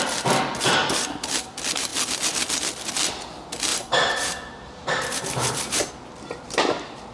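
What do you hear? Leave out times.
Hand wire brush scrubbing a rear brake caliper bracket clean: quick back-and-forth strokes of metal bristles rasping on the bracket, in runs with short pauses.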